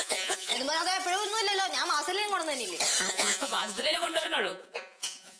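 Speech: a woman talking in Malayalam with long rising and falling sweeps of pitch, then a short pause with a single click about four and a half seconds in.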